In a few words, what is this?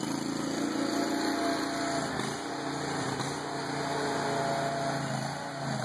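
skid steer engine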